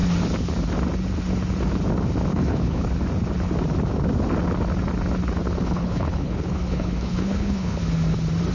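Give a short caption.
Jet ski engine running under way, with water rushing under the hull and wind buffeting the microphone.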